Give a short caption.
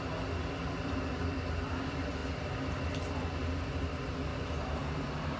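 Steady low mechanical hum over an even rush of background noise.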